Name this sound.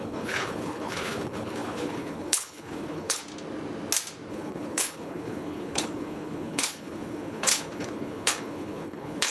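metal hooks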